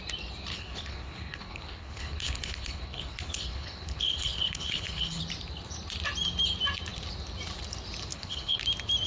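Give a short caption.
Weaver birds pecking at crushed maize on a stone ledge: many sharp, irregular clicks of beaks striking the grain.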